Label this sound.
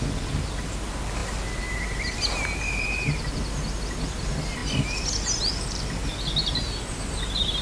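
bird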